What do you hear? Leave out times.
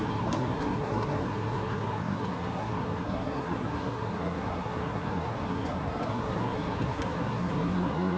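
2021 BMW X3 M40i's 3.0-litre twin-scroll turbocharged straight-six and stock exhaust heard from inside the cabin while driving, over steady tyre and road noise.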